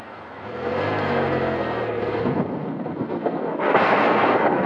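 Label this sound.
siren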